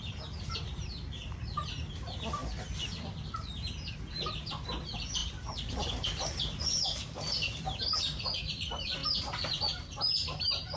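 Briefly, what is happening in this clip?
A hen clucking.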